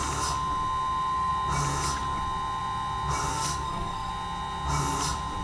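Kennametal HPR carbide drill in a CNC mill-turn spindle at about 4,200 RPM drilling holes in a cast iron brake rotor, dry: a steady spindle whine with a short cutting burst about every one and a half seconds, four in all, as the drill plunges into each hole.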